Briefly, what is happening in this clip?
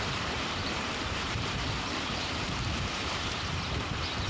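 Wind buffeting the microphone in uneven gusts over a steady wash of small waves on the shore.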